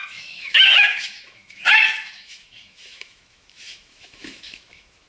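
Dog barking: three loud, sharp barks about a second apart, followed by a few fainter barks that die away about five seconds in.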